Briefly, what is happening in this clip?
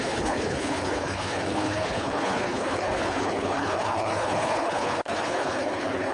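Several MotoGP race motorcycles running at high revs, passing one after another. Their engine pitches overlap and keep sweeping down as bikes go by and rising again as they accelerate.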